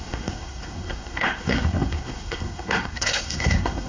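Clicks and taps of a metal tape measure handled against a whiteboard, with two sharp clicks about a second and a half apart and lighter ticks between.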